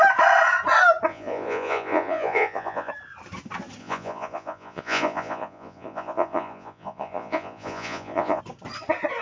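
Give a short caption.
Pama chickens in a pen: hens clucking continually.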